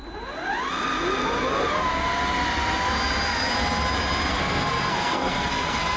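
AEG FX9 cordless vacuum cleaner switched on: its motor whine rises over about a second, then runs steadily on medium setting as the motorised brush head is pushed over thick-pile carpet. The pitch dips briefly a couple of times; the brushes keep turning but the machine is struggling a bit with the deep pile.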